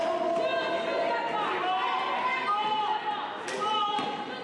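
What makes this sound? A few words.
basketball game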